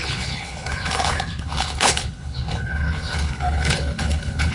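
A small plastic snack packet being crinkled and torn open by hand, with one sharper crack about two seconds in.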